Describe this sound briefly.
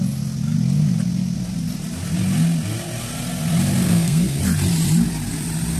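Maruti 800's small three-cylinder petrol engine revving up and down again and again as it pulls through water, with water splashing around the car.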